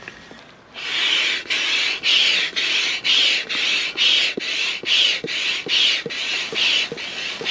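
Hand-operated stirrup air pump inflating an air beam of a Eurohike Air 400 inflatable tent, in about two strokes a second. Each stroke gives a rush of air and a short knock. It starts about half a second in.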